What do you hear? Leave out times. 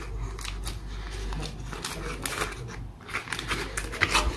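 Paper soap wrapper crinkling and tearing as it is peeled off a bar by hand, in short irregular crackles.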